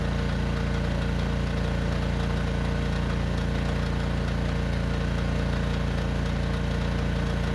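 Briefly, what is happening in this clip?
Honda gas engine of a pressure-washer drain jetter running at a steady speed, driving the high-pressure pump that feeds the jetting hose.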